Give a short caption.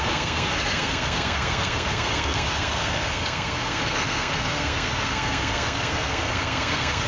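Heavy rotator wrecker truck's diesel engine running at idle, a steady low rumble.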